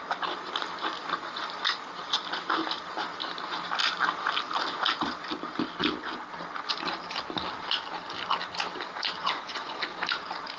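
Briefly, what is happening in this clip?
Close-miked chewing of beef tripe and rice.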